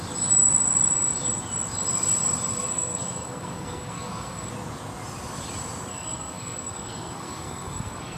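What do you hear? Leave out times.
Outdoor ambience: a steady insect buzz with scattered small chirps.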